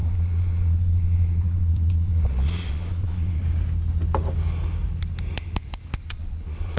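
Small steel trigger parts of a sidelock shotgun clicking and clinking as they are fitted together by hand, a few single clicks followed by a quick cluster of clinks near the end. A steady low hum runs underneath.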